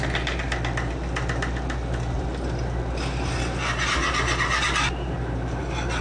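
Wire whisk scraping around a saucepan in rapid strokes, stirring a béchamel sauce as it thickens. The scraping is louder for a couple of seconds about three seconds in, then softer.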